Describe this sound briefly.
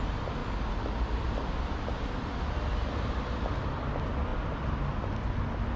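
City street ambience: a steady low traffic rumble.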